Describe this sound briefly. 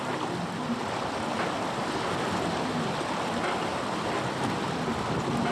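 Fast channel water rushing and splashing steadily against the hull of a 1/6-scale model barge, with a few sharp knocks scattered through.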